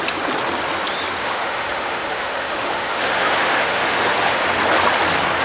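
Fast, swollen river current rushing steadily, with two brief light clicks near the start.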